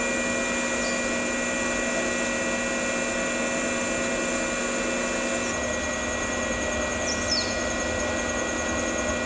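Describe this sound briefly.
Steady electric hum and whine from a JR 115-series electric train standing at the platform, several fixed tones from its onboard equipment running.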